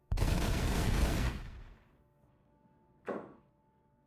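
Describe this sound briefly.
Gunfire.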